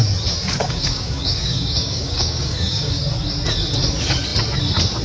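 Insects chirping in a steady high-pitched rhythm, about two pulses a second, over a low background rumble, with a couple of faint ticks.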